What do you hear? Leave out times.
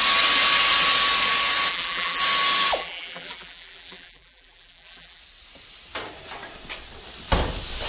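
Pneumatic air ratchet running at the bolts at the base of a pickup's bench seat.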